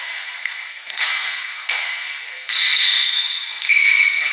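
Badminton rackets hitting the shuttlecock in a fast rally, about five sharp smacks a second or so apart, each ringing out in the hall's echo. Two drawn-out high squeaks, of shoe soles on the wooden court floor, come in the second half.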